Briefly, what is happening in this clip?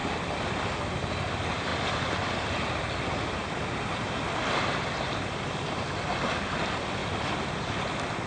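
Small sea waves splashing and washing in irregular surges, with wind rumbling on the microphone.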